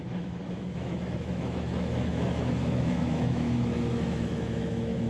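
WaterCar Panther amphibious Jeep's Acura 3.7-litre V6 engine running hard as it speeds across the water over a steady rush of water and spray. The engine note climbs and gets louder about two seconds in, then holds.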